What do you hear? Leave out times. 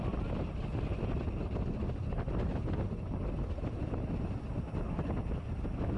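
Narrow-gauge steam locomotive No.3 'Sir Haydn', an 0-4-2 saddle tank, running along the line as heard from its cab. A steady, loud mix of exhaust, motion and wheels on rail.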